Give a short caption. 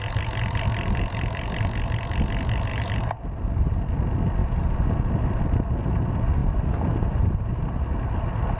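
Steady wind rumble on the microphone of a camera mounted on a moving road bike.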